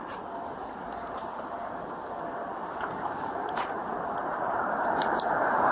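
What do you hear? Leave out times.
Street noise picked up by a body-worn camera, with a few sharp clicks of handling, as a steady rushing hiss.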